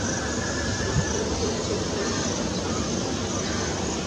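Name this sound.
ambient noise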